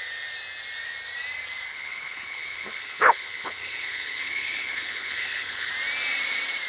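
An iFlight ProTek35 3.5-inch ducted FPV cinewhoop on a 4S battery flying, its motors and propellers giving a steady high-pitched whine that wavers a little, then grows louder and rises in pitch about six seconds in as it passes close. A brief sharp sound stands out about three seconds in.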